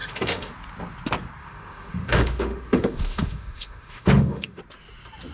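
Gear being handled in the back of a work vehicle: a run of knocks and clatters, with heavier thumps about two and four seconds in, the second the loudest.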